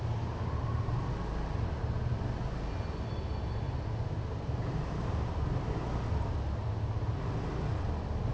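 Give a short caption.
Steady low rumble of vehicle traffic in an underground parking basement, without clear single events.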